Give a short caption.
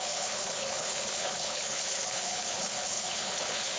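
Belt-conveyor dump trailer unloading soil and gravel off its rear belt: a steady machine hum from the running truck and conveyor drive.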